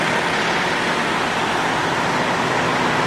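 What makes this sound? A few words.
fire engine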